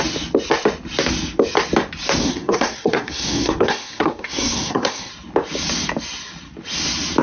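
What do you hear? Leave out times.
Dry twigs and kindling crackling and popping as they catch fire in the open firebox of a small stainless-steel tent wood stove.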